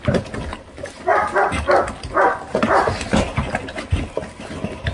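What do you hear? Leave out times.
Month-old puppies whining and growling in repeated short bouts while gnawing raw meat and rib bones.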